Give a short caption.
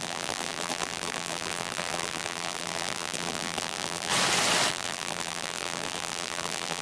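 Heavy rain pouring steadily on the ground and puddles, with runoff streaming off a roof edge and splashing onto wet bricks.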